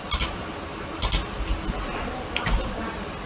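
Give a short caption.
Computer mouse and keyboard clicks: scattered single clicks at irregular intervals.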